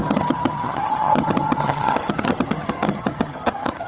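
Aerial fireworks crackling: rapid, irregular sharp pops, several a second, with long whistling tones that sag slightly in pitch.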